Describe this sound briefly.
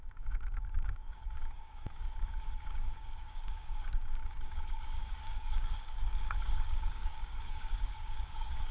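Muffled low rumble of a bicycle riding down a snow-covered trail, heard through the camera, with a steady high whine throughout and a few sharp ticks.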